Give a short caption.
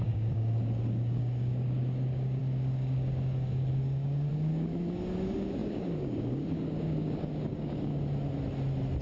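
Kawasaki Z1000SX's inline-four engine running under way, its pitch rising and falling with the throttle through the bends.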